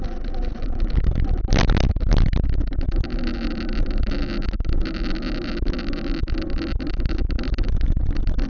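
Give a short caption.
A motor running at a steady pitch over heavy low rumble.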